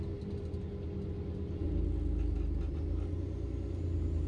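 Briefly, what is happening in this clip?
Tri-axle dump truck's diesel engine and road noise while driving, a steady low rumble.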